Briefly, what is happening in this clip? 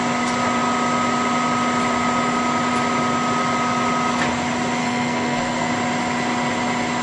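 Union BFT 90 CNC table-type horizontal boring and milling machine running under power: a steady machine hum with one constant tone.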